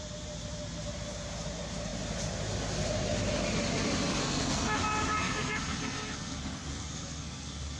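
A road vehicle passing, growing louder to a peak about three and a half seconds in and then fading, with a steady horn toot of about a second and a half just after the peak.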